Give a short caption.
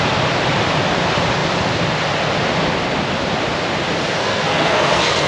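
Ocean surf washing onto a boulder beach, a steady rushing noise, with wind on the microphone.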